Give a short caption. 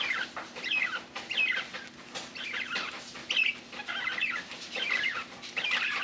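Budgerigar chattering and warbling: a fast, unbroken run of short chirps, clicks and squeaky notes.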